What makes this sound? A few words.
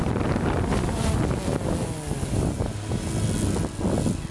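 car engine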